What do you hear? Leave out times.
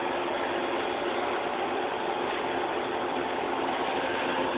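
Steady mechanical hum with two low held tones under a constant hiss, unchanging throughout.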